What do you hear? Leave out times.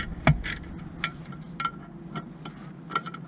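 Ratchet wrench with a socket on the clutch pressure plate bolts, clicking in short irregular runs with pauses between, with the odd sharper metal clink.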